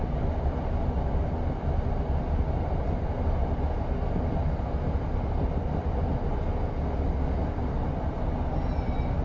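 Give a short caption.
Electric commuter train running through an underground tunnel, heard from the cab: a steady rumble of wheels on rails.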